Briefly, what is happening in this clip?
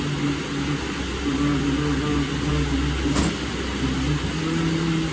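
A steady low rumble with a wavering hum running over it, like a motor running.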